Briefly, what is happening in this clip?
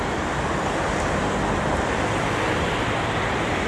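Tram in motion.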